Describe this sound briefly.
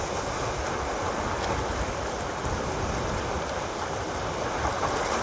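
Sea waves breaking against low rocks and washing over a rocky shore: a steady wash that swells now and then as a bigger wave breaks.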